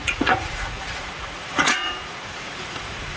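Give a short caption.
Metal parts of a paraffin stove clanking and clinking as the heater hood is set onto the burners: about five knocks.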